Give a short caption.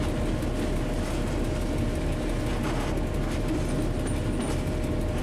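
Diesel locomotive running along the track.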